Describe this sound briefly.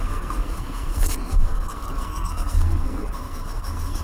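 A pencil scratching on paper as outline lines are drawn in many short and longer strokes, over a low rumble.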